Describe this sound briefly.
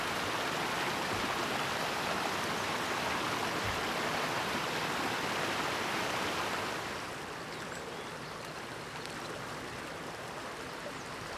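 Rushing stream water pouring over rocks in rapids, a steady, full rush.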